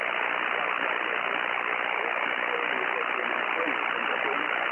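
Single-sideband receiver hiss from a Yaesu HF transceiver's speaker, cut off above about 3 kHz. A weak distant station's voice is barely audible under the noise, its signal fading in and out.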